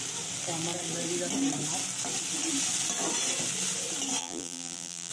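Shredded cabbage, carrot and capsicum sizzling in hot oil in a steel wok, with a steady hiss, while a metal spatula scrapes against the pan and tosses them.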